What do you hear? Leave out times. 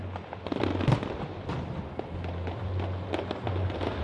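Fireworks display: rockets and shells bursting in a dense, continuous run of bangs and crackling, with a few sharper, louder reports scattered through.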